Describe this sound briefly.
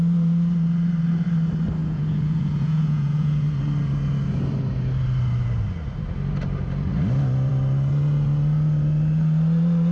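Motorcycle ridden at highway speed, heavy wind noise over the engine.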